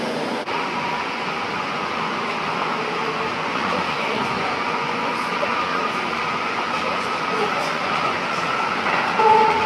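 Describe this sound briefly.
Interior running noise of a Calgary C-Train light rail car travelling between stations: a steady rumble and hiss of the car on the track.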